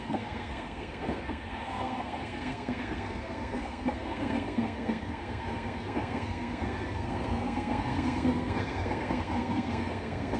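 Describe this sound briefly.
Tejas Express passenger coaches passing at speed, their wheels rumbling and clacking on the rails.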